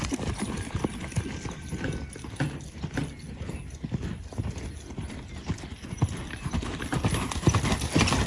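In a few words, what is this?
horse hooves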